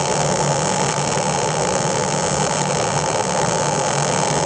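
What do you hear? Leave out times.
MIG welding arc running an uphill cap pass on 3/16-inch steel plate, with .030 ER70S-6 wire and 75/25 argon-CO2 gas at 16 volts: a steady, even crackle and hiss, a good crisp arc.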